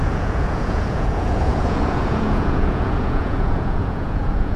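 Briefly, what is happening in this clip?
Street traffic ambience.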